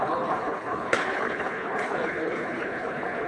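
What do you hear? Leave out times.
Badminton rackets hitting shuttlecocks in a large, echoing sports hall: sharp, irregular strokes from several courts, with faint voices under them.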